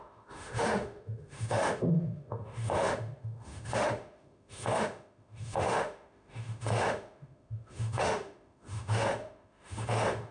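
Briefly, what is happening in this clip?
Victorinox 6.7833 serrated tomato knife slicing a cucumber on a bamboo cutting board.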